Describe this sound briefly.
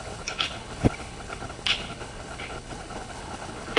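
Flat screwdriver prying at a riveted metal cover on a gas water heater control valve: scattered light metal clicks and scrapes.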